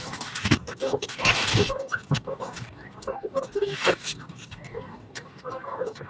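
Light knocks, creaks and short scrapes of a wooden crib frame and its slatted side panel being handled and shifted.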